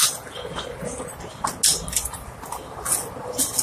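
A person chewing lamb birria, picked up close, with sharp mouth clicks about a fifth of a second in and just before two seconds, and softer ones later.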